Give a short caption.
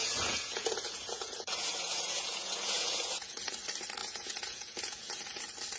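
Electric coin counting machine starting up and running as a load of coins spins through it, a dense clattering of coins against its mechanism with many fine clicks.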